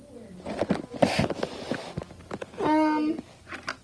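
Light clicks and knocks of toys being handled, with a short breathy burst about a second in, then a child's voice holding a short 'mm'-like hum about three seconds in.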